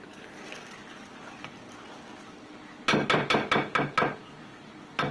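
Spoon knocking against a glass mixing bowl while stirring thick cookie dough: quiet for about three seconds, then a quick run of about seven sharp clacks with a slight glassy ring, a short pause, and another run near the end.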